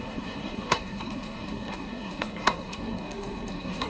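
Small, scattered clicks of a screwdriver turning a screw into a mini PC's bottom cover, the clearest about a second in, over a steady low hum.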